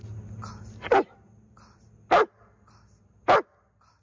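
A long-coated German Shepherd barks three times, single loud barks about a second apart, at an egg held out in front of it.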